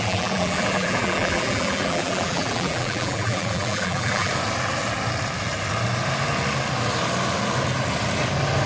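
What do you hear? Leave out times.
Several demolition derby cars' engines running and revving together, a loud continuous din.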